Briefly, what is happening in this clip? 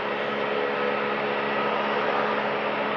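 Steady hum and rush of aircraft engines idling and taxiing on an airport apron, with a constant low drone under a broad whooshing noise.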